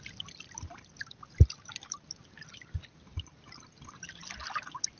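Sea water dripping and trickling from hands lifted out of shallow water, with small sloshes of wading. A single low thump about one and a half seconds in.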